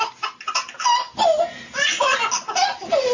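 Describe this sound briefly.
A baby laughing: a run of high-pitched giggles and squeals in short bursts with brief pauses between them.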